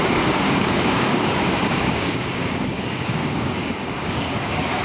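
Adelaide Metro 4000-class electric multiple unit passing close by at speed through a station without stopping. Its wheels on the rails and the rushing air make a loud, steady rush of noise that eases slightly toward the end.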